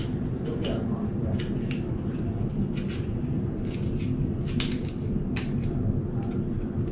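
A small knife peeling and cutting a raw cassava (tapioca) root held in the hand: short, crisp cutting scrapes at irregular intervals, about one or two a second, with the sharpest one about four and a half seconds in.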